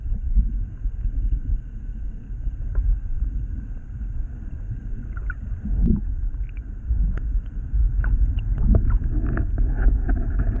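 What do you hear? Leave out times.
Muffled rush and slosh of river water heard through a submerged action camera, low and fluctuating.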